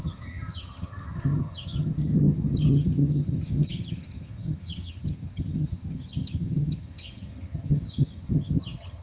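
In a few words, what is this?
bird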